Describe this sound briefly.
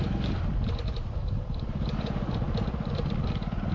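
A small vehicle engine running on the move, its pitch rising and falling with speed, over a low wind rumble.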